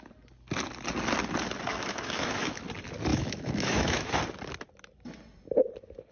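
Plastic 40 lb Purina ONE dog food bag crinkling and rustling loudly as it is lifted and shifted into a shopping cart, then two short thumps near the end as it is set down.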